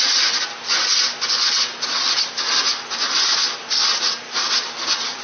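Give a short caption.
Dry mugwort tea leaves rustling as a hand stirs and pats them in a wide pan.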